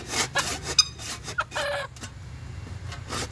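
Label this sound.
rasping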